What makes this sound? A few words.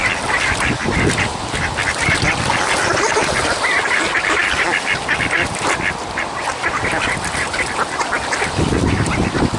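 duck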